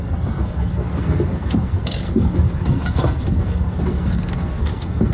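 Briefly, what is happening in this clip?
Boat on a river: a steady low motor hum, with scattered small knocks.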